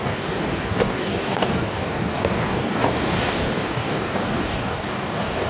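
Steady wash of ocean surf breaking on rocks below, with four short sharp knocks of footsteps on loose stones in the first half.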